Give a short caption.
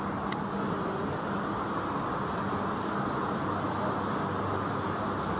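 Steady urban background noise.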